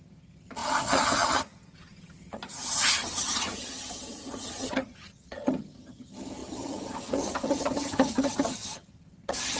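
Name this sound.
air gun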